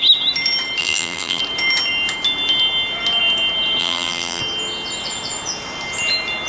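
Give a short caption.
Wind chimes ringing in several steady high tones, with bouts of quick, high chirping birdsong that come and go several times.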